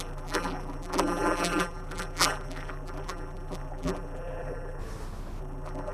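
Cardboard boxes handled and slid onto a shelf: a scraping rustle about a second in, a shorter one a second later, and a light knock in the middle.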